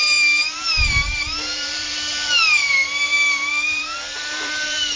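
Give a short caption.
Compact handheld trim router cutting a groove into a wooden panel. Its high motor whine sags and recovers again and again as the bit loads in the wood.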